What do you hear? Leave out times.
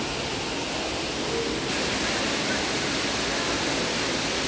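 Steady rush of falling water from an indoor fountain, with no breaks.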